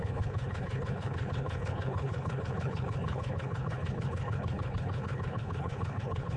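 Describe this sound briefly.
An engine idling steadily, its firing even and unchanging.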